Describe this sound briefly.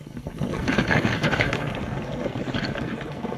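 Scuba diver breathing through a regulator underwater.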